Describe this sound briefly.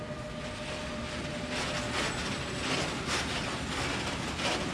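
A Bombardier TRAXX class 186 electric locomotive approaches with a steady whine.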